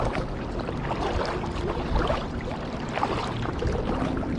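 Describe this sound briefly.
Water splashing and lapping around a kayak, with irregular paddle splashes and drips, over a faint low steady hum.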